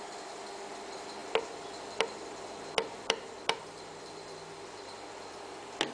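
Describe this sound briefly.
Myna pecking at its own reflection in a window pane.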